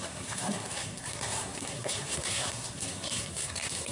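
Spatula stirring thick flour-and-tapioca dough in a glass bowl: irregular scrapes and light knocks against the glass, with one sharper knock under a second in.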